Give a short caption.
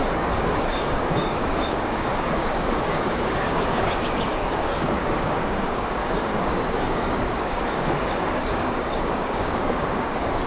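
Outdoor ambience.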